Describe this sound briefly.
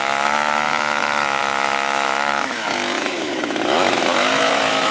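Kubota tractor's direct-injection diesel engine running under load as it drives a tractor-mounted sugarcane harvester cutting cane. Its pitch wavers up and down continuously, with a few brief dips in loudness.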